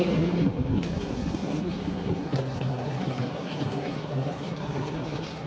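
Battered fish fillet deep-frying in hot oil in a wok: a steady sizzle with dense crackling, which picks up about a second in.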